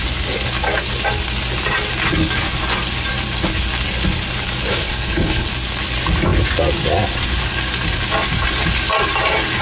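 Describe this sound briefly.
Butter sizzling steadily in a cast iron skillet around frying striped bass fillets, with scattered clicks and scrapes of a metal spoon against the pan as the fish is basted.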